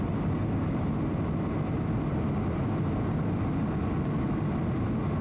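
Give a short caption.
Jet airliner cabin noise on final approach: the engines and rushing air make a steady, loud low rush, with a faint steady whine above it.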